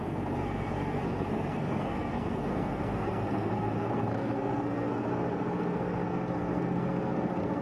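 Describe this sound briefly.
Steady airliner cockpit noise on final approach: engine hum and airflow, with several steady tones.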